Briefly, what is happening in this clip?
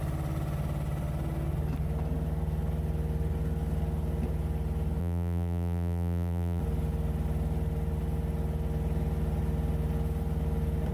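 Heavy diesel engine running steadily at a near-idle speed.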